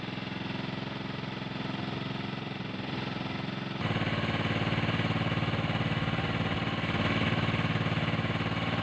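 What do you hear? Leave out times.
An engine aboard an outrigger fishing boat running steadily at an even speed.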